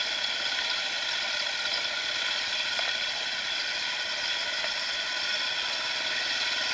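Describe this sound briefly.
Dirt bike engine running at a steady pitch while riding singletrack, the revs holding even with no sharp rise or fall.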